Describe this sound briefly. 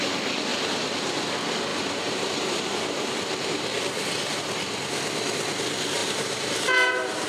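Union Pacific freight train rolling past with a steady rumble of wheels on rail.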